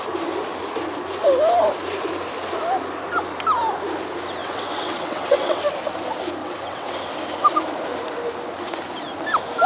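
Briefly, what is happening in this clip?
Braque du Bourbonnais puppies giving short, high whines and yips, scattered through.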